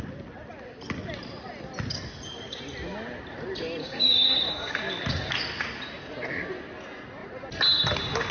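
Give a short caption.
Basketball bouncing on a hardwood gym floor during a game, the bounces echoing in a large hall over background voices.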